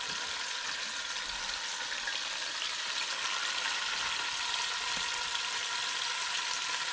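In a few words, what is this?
frying oil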